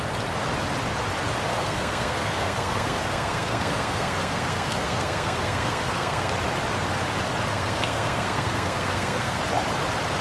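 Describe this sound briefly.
Steady, even outdoor background hiss, with no distinct events.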